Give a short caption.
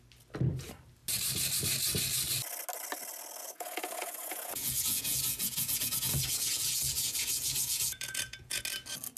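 Steel wire brush scrubbing the rusty threaded screw and jaw parts of an FPU bench vise in degreaser water, degreasing and de-rusting them.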